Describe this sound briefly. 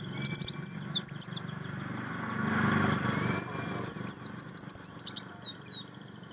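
White-eye (pleci, the 'buxtomi' type) singing in fast phrases of high, sweeping chirps, about five bursts separated by short pauses.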